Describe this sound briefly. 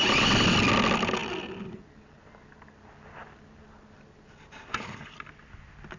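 Handling noise on a small onboard camera's microphone as a landed model plane is picked up from the grass.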